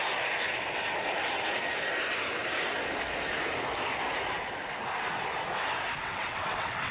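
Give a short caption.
Embraer E190 twin-jet airliner landing. It opens with a loud, even jet roar.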